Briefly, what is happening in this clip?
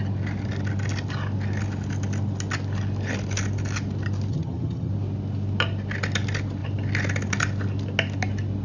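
Knife blade shaving a bar of dry, varnished soap, with crisp crackling scrapes as flakes break off, in irregular strokes.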